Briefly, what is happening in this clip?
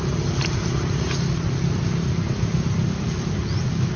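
Steady low rumble of motor traffic, with scattered faint clicks.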